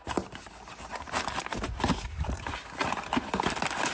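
Hands handling and opening a small cardboard blind box, with cardboard knocks and scraping. A sharp knock comes about half a second in, then rustling and tapping as the end flap is worked open.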